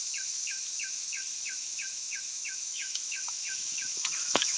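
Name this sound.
insects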